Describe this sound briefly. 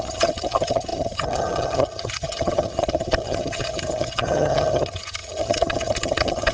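Water sloshing and gurgling around a camera held underwater, a muffled, uneven rumble that swells and fades.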